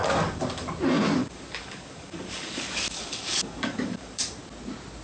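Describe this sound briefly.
Handling knocks and clicks from a portable suitcase record player being set down on a table, its lid opened and a vinyl record put on.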